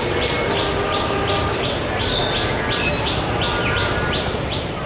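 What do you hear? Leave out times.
Natural outdoor ambience of several birds chirping and calling over a steady high insect-like drone.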